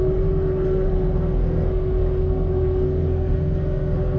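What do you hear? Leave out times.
Cat 289D3 compact track loader's diesel engine running steadily as the machine works the dirt, heard from inside the cab, with a steady whine over the low engine rumble.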